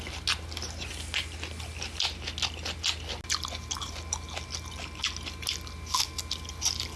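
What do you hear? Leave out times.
Biting into and chewing crisp unripe green mango slices close to the microphone: a string of sharp crunches throughout.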